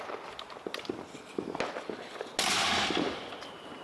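A consumer firework on the pavement goes off about two and a half seconds in with a sudden loud blast that fades over about a second. Before it, scattered sharp pops of other fireworks are heard.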